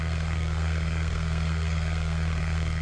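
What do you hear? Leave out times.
Cessna 182 single piston engine and propeller holding a steady cruise drone, heard from inside the cabin: a deep even hum with a rushing hiss above it, unchanging throughout.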